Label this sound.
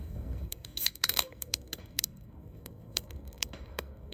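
drink pouring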